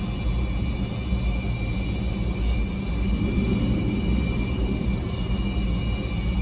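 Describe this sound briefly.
Antonov An-124's four Progress D-18T turbofans running at taxi power.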